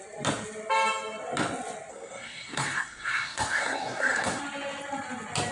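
Crows cawing in alarm at a disturbed nest, a run of four or five short caws near the middle, over sharp knocks about once a second.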